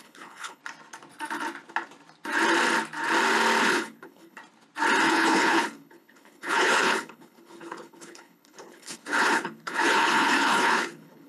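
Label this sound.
sewing machine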